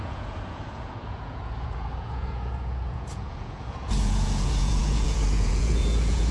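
City road traffic: motor vehicles running past with a steady low engine rumble and tyre hiss. About halfway through the noise jumps abruptly louder, with a heavy vehicle's engine hum prominent.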